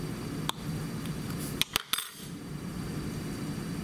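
Steel butter knife cutting through a soft lump of sodium metal and clicking against the hard surface beneath: one sharp click just under a second in, then three quick clicks and clinks around two seconds in, over a steady low hum of room noise.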